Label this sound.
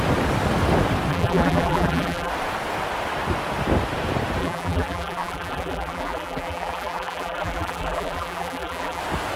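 wind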